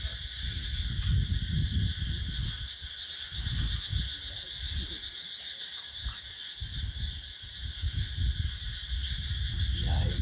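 Steady, high-pitched chirring of crickets in a night-time insect chorus, over uneven low rumbles of wind buffeting the microphone.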